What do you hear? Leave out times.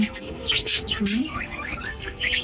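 Budgerigars chirping and chattering, many short sharp high chirps overlapping in quick, irregular succession.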